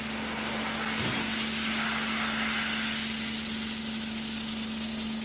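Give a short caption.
High-pressure washer running.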